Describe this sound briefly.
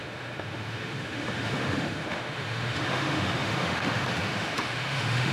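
Toyota Tacoma pickup crawling over a rocky dirt trail: a low engine hum with the crunch and crackle of tyres over loose stones, growing louder as it comes closer.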